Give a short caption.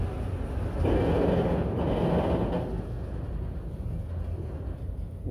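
Autorack freight cars rolling slowly past, a steady rumble of steel wheels on rail.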